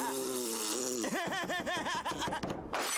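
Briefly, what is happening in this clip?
A man blubbering his lips with his fingers in silly raspberry noises and laughing.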